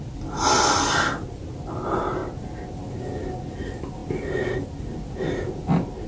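A person breathing out sharply near the microphone about half a second in, followed by a few softer breaths and a short click near the end.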